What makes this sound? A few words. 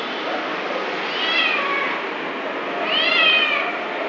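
cat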